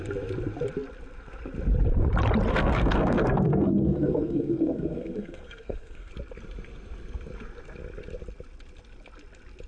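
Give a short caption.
Scuba diver breathing through a regulator, heard underwater.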